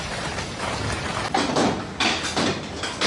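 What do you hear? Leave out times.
Heavy hail falling with rain, a steady hiss.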